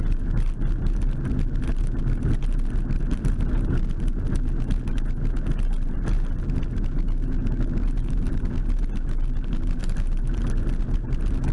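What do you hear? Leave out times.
An 8 mph electric mobility scooter driving along on tarmac: a steady low rumble of its motor and tyres that holds an even level throughout.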